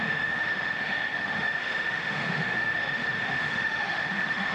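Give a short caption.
F-14 Tomcat jet engines at taxi power: a steady high-pitched whine that holds one pitch over a constant rumble.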